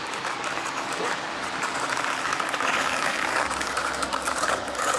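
Half-inch notched trowel scraping and combing thin-set mortar for large-format tile across the countertop board: a continuous gritty scraping made of many small rapid scratches.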